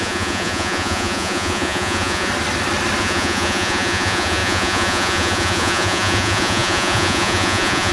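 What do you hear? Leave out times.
Steady motor drone from workshop machinery running without a break.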